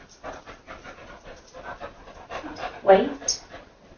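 A dog panting softly, with a short voice sound just after three seconds in.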